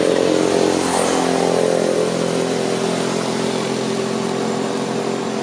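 A motor vehicle engine running steadily and slowly fading away.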